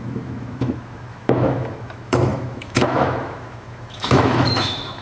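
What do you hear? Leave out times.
Hard strikes with a small handheld keychain striking tool smashing a watermelon.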